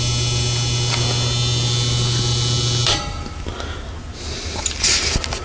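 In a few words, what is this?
electric fan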